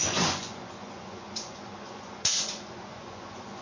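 Cordless impact driver run in short bursts, driving self-tapping screws into the truck's ceiling panel: a longer burst at the start, a brief one about one and a half seconds in, and another longer one about two and a half seconds in.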